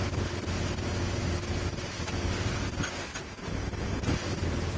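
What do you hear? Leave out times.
Stick welding on a steel frame: the arc crackles in stretches over the steady drone of a running engine, which is stronger in several stretches.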